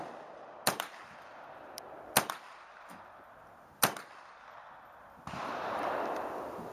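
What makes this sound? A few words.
rifle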